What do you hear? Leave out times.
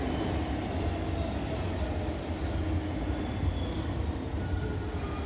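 R46 subway train pulling into the station: a steady rumble of wheels on rail and traction motors, with a whine that falls slowly in pitch as the train slows.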